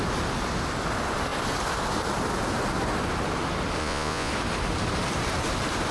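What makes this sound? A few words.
waves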